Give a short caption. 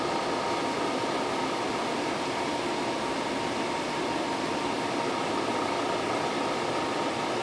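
Steady background hum of the outdoor surroundings at a storefront, with a faint constant tone.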